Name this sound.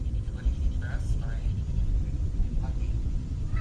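cat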